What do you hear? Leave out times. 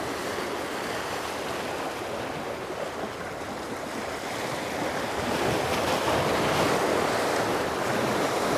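Surf washing against a jetty, swelling into two long surges and falling back, with some wind on the microphone.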